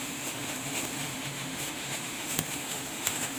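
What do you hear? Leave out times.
Swarm of wild honeybees buzzing around their exposed honeycomb, a steady low hum, under a steady high-pitched drone.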